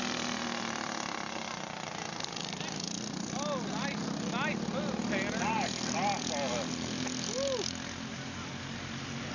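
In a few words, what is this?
go-kart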